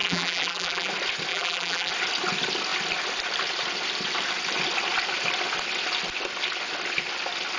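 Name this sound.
frying oil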